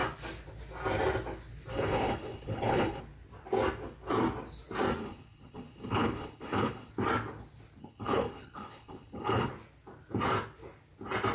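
Large steel tailor's shears cutting through fabric in a steady run of snips, about one every two-thirds of a second, with the loudest strokes near the end.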